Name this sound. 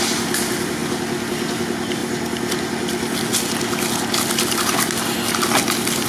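leaf litter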